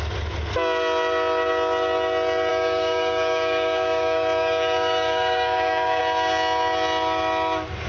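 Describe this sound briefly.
Diesel freight locomotives led by an EMD SD70M throttling up, a steady low engine drone as the train pulls out of a slow order.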